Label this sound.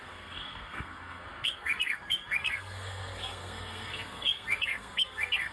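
bulbul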